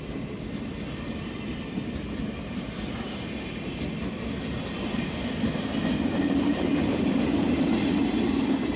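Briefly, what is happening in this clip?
Covered freight wagons and guard vans of a departing freight train rolling past on the track, a steady rumble with wheel clatter.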